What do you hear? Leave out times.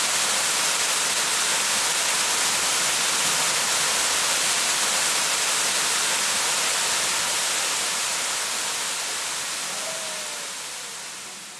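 Waterfall pouring into a rock pool.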